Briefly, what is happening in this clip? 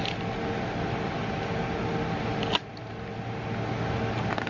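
Steady whir of telecom equipment cooling fans and air handling with a constant two-note hum. Light clicks and crinkles come and go over it as small plastic packets of fiber parts are handled and opened.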